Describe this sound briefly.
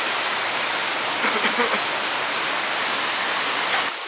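Steady rushing of flowing water, an even hiss with no distinct events.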